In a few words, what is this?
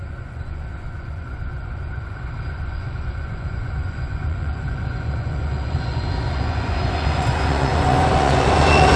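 freight train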